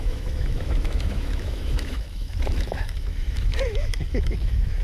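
Mountain bike rolling fast over grass and dirt trail: a steady low rumble of wind buffeting the microphone and tyres on the ground, with small clicks and rattles from the bike.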